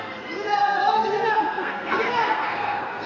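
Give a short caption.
Several voices shouting and calling out over one another across a football pitch during play.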